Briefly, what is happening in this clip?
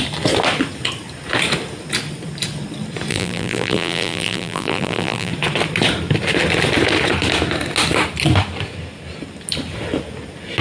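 Close-miked eating of fried instant noodles: repeated wet chewing and slurping as forkfuls of noodles are sucked in, in irregular bursts.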